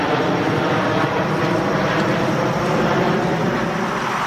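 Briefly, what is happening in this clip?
Air China Boeing 737-800's two CFM56-7B turbofans at climb power as the jet passes low overhead after takeoff: a steady jet roar whose pitch pattern slides down and back up as it goes over.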